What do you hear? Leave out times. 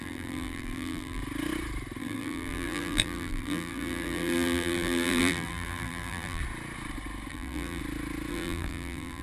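Single-cylinder four-stroke engine of a 2005 Honda CRF450 dirt bike, heard from on the bike, its pitch rising and falling as the throttle is worked along the trail.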